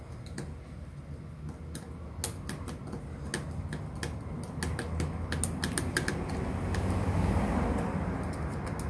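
Small screwdriver working the screws of a refrigerator's evaporator fan motor during disassembly: a run of small, irregular metal clicks and taps, with a louder rubbing, scraping noise near the end.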